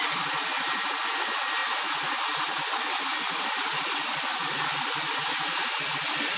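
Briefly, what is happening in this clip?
Large horizontal band sawmill cutting through a huge log: a steady, high hissing whine of the blade running through the wood.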